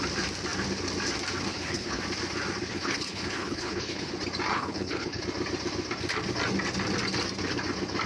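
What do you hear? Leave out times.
Portable tilting-drum concrete mixer running steadily, its engine humming evenly under a scattered clatter from the turning drum.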